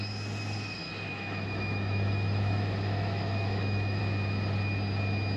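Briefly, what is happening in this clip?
Mercedes-AMG C43's tuned twin-turbo V6, with aftermarket downpipe and Supersprint exhaust, running on chassis dyno rollers.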